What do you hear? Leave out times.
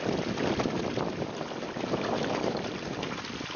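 A packed swarm of hybrid magur catfish thrashing and splashing in shallow water as they mob a pile of feed: a continuous crackling churn of wet slaps.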